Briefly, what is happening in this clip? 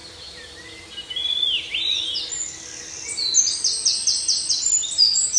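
Wild birds singing and calling, with several voices. One gives runs of three to seven quick, repeated, swooping notes; others add fast, higher trills and scattered chirps between the runs.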